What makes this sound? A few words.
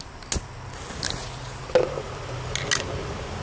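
plastic container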